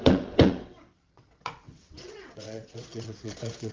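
A small hammer knocking three times on a wooden craft-kit piece, about a third of a second apart, followed a second later by a lighter single knock.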